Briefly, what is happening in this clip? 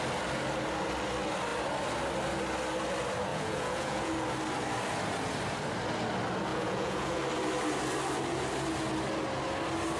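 Dirt Super Late Model race cars' V8 engines running hard around a dirt oval, several cars together in a steady loud din whose pitch rises and falls as they pass.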